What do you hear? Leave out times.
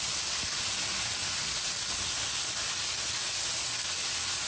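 Liver pieces sizzling as they fry in oil with onion and tomato masala in a nonstick pan, stirred with a silicone spatula.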